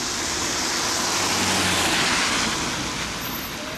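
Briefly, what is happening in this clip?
Road traffic hissing past on wet pavement over a low steady engine rumble.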